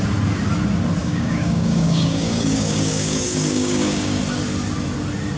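An engine running steadily in the background, its low hum wavering in pitch around the middle.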